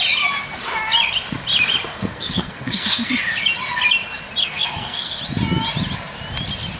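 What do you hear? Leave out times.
Many small birds chirping all through, a dense chatter of short, high calls and quick rising whistles.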